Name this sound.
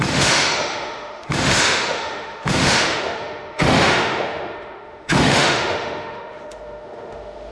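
revolver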